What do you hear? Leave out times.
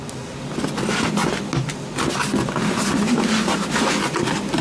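Hands rubbing, scraping and tapping on a cardboard shipping box while working at its lid.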